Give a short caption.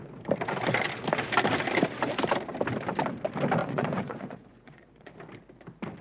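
Horse-drawn carriage on the move: hooves clip-clopping and the wooden-spoked wheels and coachwork rattling and crunching over a dirt track.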